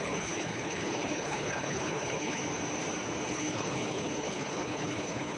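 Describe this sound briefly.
Three-layer LDPE blown film extrusion line running: a steady, even rushing hum with a few faint steady tones in it, unchanging throughout.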